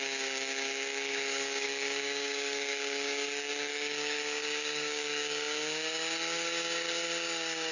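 Portable fire pump's engine running flat out under load, feeding water to the hose lines: a steady, loud drone that rises slightly about six seconds in and eases off near the end.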